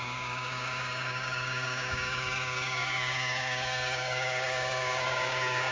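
Gasoline engine of a large radio-controlled model airplane running in flight, its note falling gradually in pitch over the latter half.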